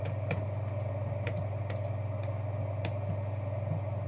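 A few scattered light clicks of computer keys, irregularly spaced, over a steady low electrical hum.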